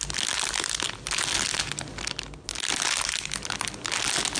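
Clear plastic packaging crinkling in several bouts as a peach squishy toy is handled and squeezed inside its bag.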